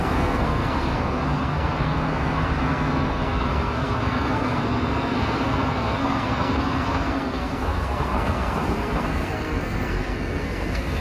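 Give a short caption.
Steady city street traffic: cars and other motor vehicles running and passing, with low engine tones coming and going.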